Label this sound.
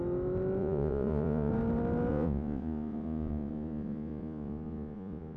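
motorcycle engine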